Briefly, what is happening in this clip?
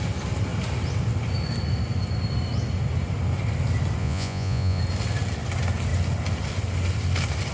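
Leaves rustling and twigs crackling in short, scattered bursts as monkeys clamber through undergrowth and thin saplings, over a steady low rumble.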